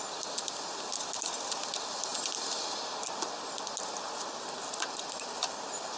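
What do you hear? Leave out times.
Scattered light clicks and taps, irregular and sometimes in quick clusters, over a faint steady hiss.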